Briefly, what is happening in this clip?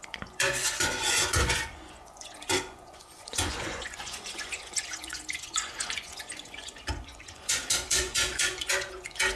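Wire balloon whisk working through fresh cow's-milk curd in a stainless steel pot: wet sloshing of curd and whey, with the whisk wires clicking against the pot in irregular runs. The curd is being broken up into small pieces so that the whey separates out.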